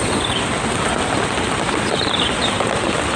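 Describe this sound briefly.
Light drizzle pattering on leaves and undergrowth: a steady hiss with many scattered sharp drop ticks.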